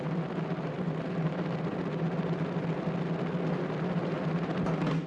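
Massed military drums beating a continuous roll, which cuts off suddenly near the end with a brief sharp sound.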